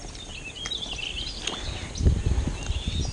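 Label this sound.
birds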